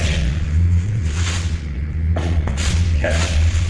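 A plastic bag rustling in short crinkly bursts as it is handled, tossed and caught, with shuffles of feet on a gym floor, over a low steady hum.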